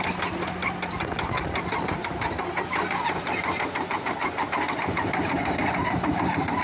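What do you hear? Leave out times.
Caterpillar D5N crawler bulldozer's diesel engine running steadily under load, with rapid clanking from its steel tracks as it moves over the earth. The engine note shifts a few times as it works.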